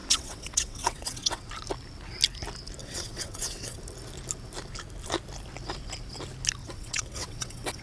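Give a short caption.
A person eating close to the microphone: chewing and biting, with irregular wet clicks and small crunches.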